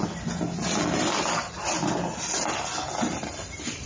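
A cardboard box being handled and pulled open, with scattered crinkles, scrapes and rustles of the cardboard.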